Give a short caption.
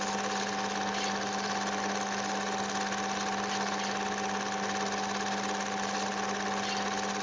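Film projector running with a steady mechanical whirr and a constant hum.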